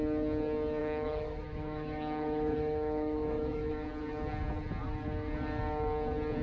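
Steady droning engine with an even hum of several tones and no change in pitch, over low wind rumble on the microphone.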